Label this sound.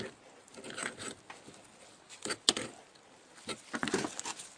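hand tools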